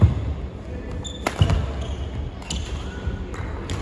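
Badminton rally: two sharp racket strikes on the shuttlecock about a second and a half apart, with players' feet thudding and shoes squeaking on the court floor.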